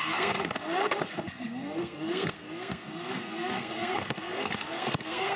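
Volvo 940 estate with a swapped-in Toyota 2JZ straight-six, drifting in tight smoky circles. The engine surges up in pitch again and again, about twice a second, over the hiss of spinning rear tyres, with a few sharp pops.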